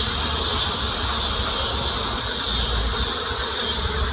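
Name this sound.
cicadas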